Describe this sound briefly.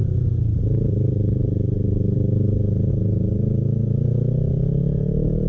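Kawasaki Ninja 300 parallel-twin engine with a custom exhaust, heard from the rider's seat while riding.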